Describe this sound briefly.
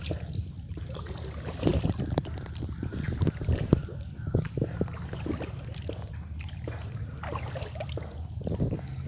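Wooden paddle strokes in river water beside a small foam boat.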